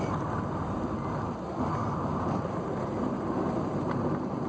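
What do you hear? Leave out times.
Inside a Cessna 172SP's cabin on the runway: a loud rushing noise of airflow and rolling.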